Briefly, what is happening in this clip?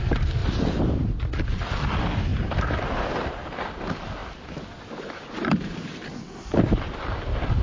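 Wind rushing over the microphone of a skier's camera while skiing downhill, mixed with the hiss and scrape of skis on packed snow.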